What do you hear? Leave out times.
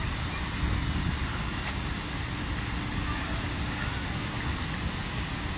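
Low, steady outdoor rumble with a faint steady hum running through it.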